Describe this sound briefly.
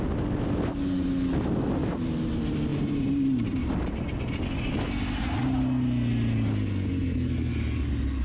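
Yamaha R1 inline-four sport-bike engine in a Raptor quad, accelerating hard through the gears, its pitch climbing and dropping back at each shift.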